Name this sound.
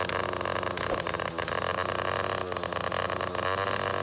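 motorcycle engine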